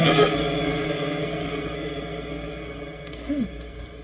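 Phasma Box ITC app output: a steady drone of layered tones that slowly fades, with a brief rising-and-falling glide about three and a half seconds in. It is taken as a spirit answering "A few of them."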